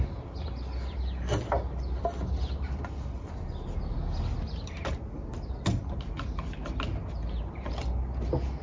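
Steady low outdoor rumble with a few scattered small clicks and knocks as hand tools are handled against the timber frame.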